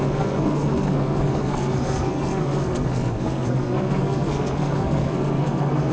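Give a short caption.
Truck engine running steadily under load, heard from inside the cab, with tyre noise on a gravel road, while the truck is pulled up a hill on a tow strap.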